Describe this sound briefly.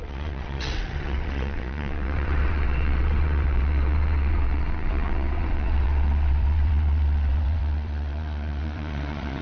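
Heavy diesel trucks running hard on a steep wet hill road.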